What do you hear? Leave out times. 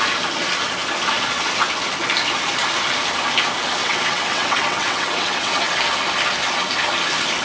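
A steady rushing, water-like noise with a few faint clicks.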